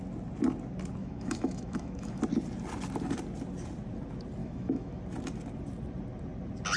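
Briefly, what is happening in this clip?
Cockatiels moving about on the wood-shaving bedding of a nest box: scattered light scratches, clicks and knocks.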